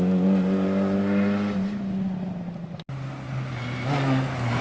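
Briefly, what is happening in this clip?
Rally car engines driven hard on a tarmac stage, revs climbing and dropping through gear changes and braking for bends.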